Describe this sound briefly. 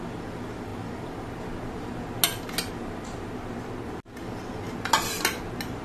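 A metal spoon tapping and clinking lightly against a steel bowl and plate as yogurt is scooped and poured.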